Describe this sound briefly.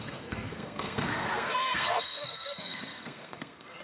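Gym basketball game sounds: crowd and bench voices and shouts, short sneaker squeaks on the hardwood and a ball bouncing.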